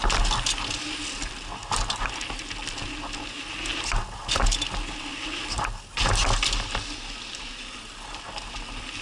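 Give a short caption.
Mountain bike rolling fast down a dirt trail: steady tyre noise on the packed dirt, with the bike rattling over bumps and a handful of louder knocks and clatters from rough patches.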